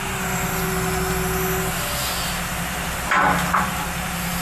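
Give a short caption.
A heavy diesel engine idling steadily.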